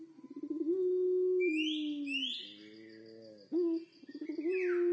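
Young puter pelung (Barbary or ringneck dove) cooing its long call twice: each phrase opens with a sharp note and a fast stuttering roll, then a long held note that steps down and slides lower. Higher chirps of other birds and a fine insect-like trill sound faintly above it.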